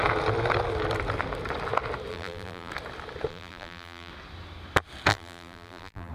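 Onewheel electric board rolling over gritty paving stones: the hub motor whines over a rough rumble of tyre and grit, growing quieter as the board slows. About four and a half seconds in come two sharp knocks.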